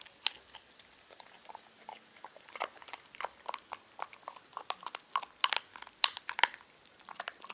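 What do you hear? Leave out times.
American Pit Bull Terrier chewing a raw beef rib.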